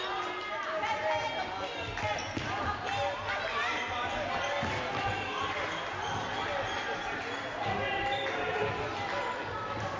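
Indoor youth football game in a sports hall: the ball being kicked and bouncing on the wooden floor and boards, with many voices of spectators and players calling and shouting over one another throughout.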